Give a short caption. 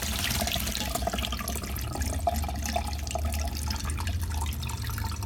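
Water running from a tap into a sink, with scattered small splashes and drips as a pet bird bathes in it.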